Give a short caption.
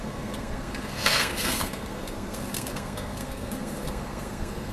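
Soldering iron tinning the ends of copper wire coated in soldering paste.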